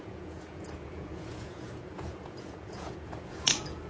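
Soft, faint handling sounds of a hand pressing grated bottle gourd into a bowl of ice water and gathering the leftover shreds off a tray, with scattered light clicks and one sharper click about three and a half seconds in.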